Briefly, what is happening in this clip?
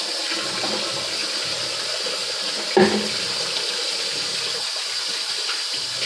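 Kitchen tap running steadily into a sink.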